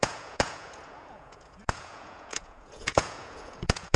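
Rifle fire: about ten single sharp shots, irregularly spaced, coming faster toward the end.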